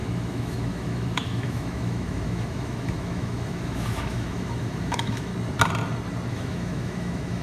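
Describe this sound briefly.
Steady electric hum of a rolled ice cream machine's refrigerated cold plate, its compressor and fan running. A few light knocks and clicks sound over it.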